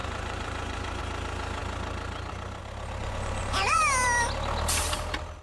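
Tractor engine running steadily with a low, even chugging, dubbed over a toy tractor. About three and a half seconds in comes a short high squeaky call that rises then falls, followed by a brief hiss, and the engine cuts off just before the end.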